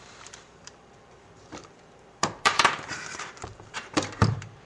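Handling noise from a VR headset being worked with the hands: cables and the fabric head strap rustling, with a cluster of sharp plastic knocks and clicks about halfway through.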